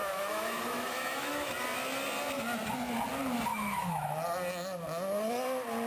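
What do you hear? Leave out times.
Rally car engines at full throttle.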